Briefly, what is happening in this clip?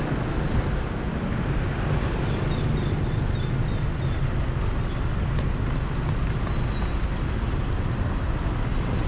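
Steady road traffic noise with a low rumble, vehicles running by continuously.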